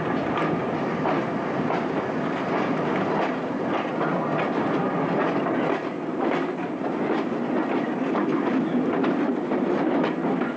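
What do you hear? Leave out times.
Wheels of a moving train rumbling along the track, with a run of sharp clicks as they pass over rail joints and points, heard from a carriage window.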